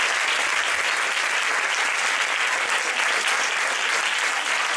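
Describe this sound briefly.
Dense, steady applause from a large crowd clapping.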